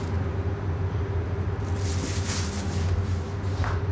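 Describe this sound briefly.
Steady low hum of kitchen equipment running.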